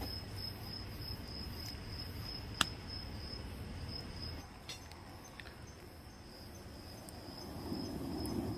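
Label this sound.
campfire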